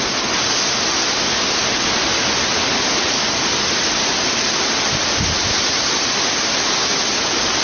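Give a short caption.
Loud, steady rushing of a waterfall plunging into a pool.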